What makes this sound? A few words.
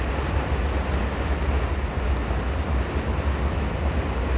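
steam train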